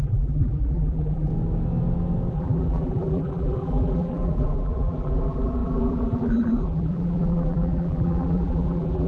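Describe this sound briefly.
Renault Mégane RS 280's turbocharged four-cylinder engine heard from inside the cabin, pulling hard with the revs climbing, under a constant road and tyre rumble.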